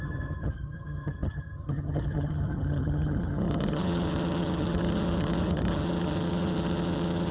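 A wall of DS18 subwoofers in an SPL competition car, driven by a SounDigital amplifier, playing a loud, steady, very deep bass tone: an SPL burp. It comes in about one and a half seconds in, swells stronger, holds for several seconds and cuts off suddenly.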